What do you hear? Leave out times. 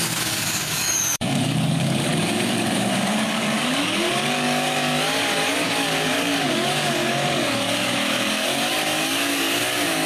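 Modified pulling tractors with several supercharged engines running flat out under load as they pull the sled; the engine note rises and falls over and over.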